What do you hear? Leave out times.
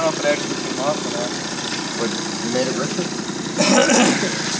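Small motor scooter engine idling evenly, running fine after having bogged down.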